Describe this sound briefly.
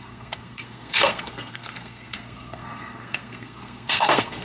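Sharp metal-and-plastic clicks and clinks from a bicycle suspension fork's lower leg being worked apart, its wire retaining clip being pried off the plastic part.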